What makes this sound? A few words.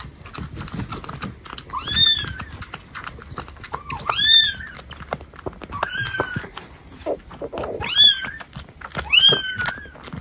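kitten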